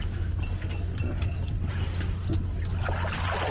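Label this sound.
dog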